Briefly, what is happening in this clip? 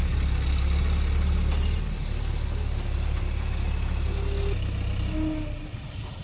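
Diesel engine of an ACE mobile crane running steadily at a fast, loud pace.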